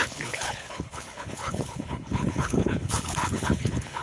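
Spaniel panting rapidly close to the microphone, out of breath after a long retrieve, with low wind rumble on the microphone.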